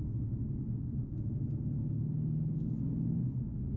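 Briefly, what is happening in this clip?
Mercedes S63 AMG Coupe's twin-turbo V8 heard from inside the cabin.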